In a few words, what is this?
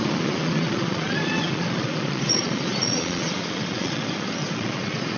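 ambience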